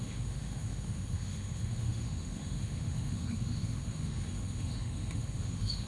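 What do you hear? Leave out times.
Outdoor ambience: a low steady rumble under a high, steady insect drone.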